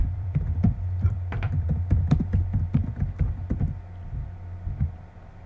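Computer keyboard being typed on, a quick run of keystroke clicks for about four seconds that thins out and stops, over a steady low hum.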